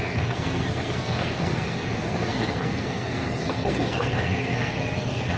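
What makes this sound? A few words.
golf cart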